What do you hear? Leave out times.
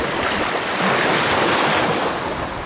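Ocean surf.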